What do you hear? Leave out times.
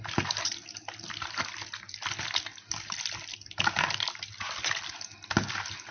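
Raw chicken pieces being kneaded by hand in a mayonnaise marinade in a plastic basin: continuous, irregular wet squelching and smacking.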